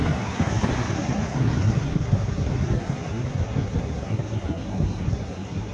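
Wind buffeting the microphone over the wash of small waves breaking and foaming against a rocky shore.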